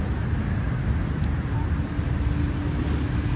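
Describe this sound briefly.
Outdoor background noise: a steady low rumble.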